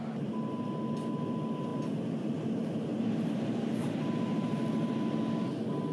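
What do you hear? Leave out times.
Steady, loud noise of a moving vehicle, with a low hum underneath.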